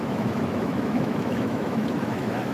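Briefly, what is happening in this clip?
Shallow mountain stream running over rocks: a steady rush of flowing water.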